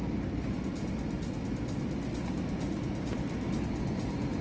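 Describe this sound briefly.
Steady cabin noise inside an Airbus A320neo during descent: the even rumble of engines and airflow, strongest in the low range, with a faint steady tone over it.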